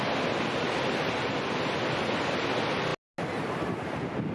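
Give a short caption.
Steady loud rush of Niagara's Horseshoe Falls close at hand, mixed with wind on the microphone.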